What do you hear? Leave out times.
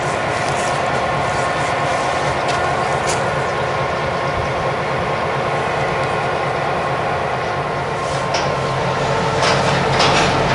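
Diesel-electric freight locomotives idling.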